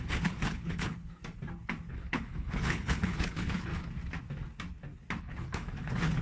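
Hotpoint Ariston front-loading washing machine running its drum on a heavily unbalanced load with one shock absorber removed and no tachometer: a steady low rumble with loud, irregular banging knocks several times a second.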